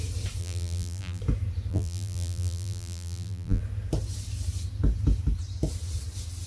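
Fingertip dabbing ink through a thin plastic stencil onto card: faint rubbing and irregular soft taps, several in quick succession near the end, over a steady low hum.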